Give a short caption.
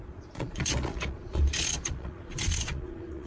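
Socket ratchet on an extension clicking as it turns a bolt in a VW Transporter T5 steering column. A few scattered clicks come first.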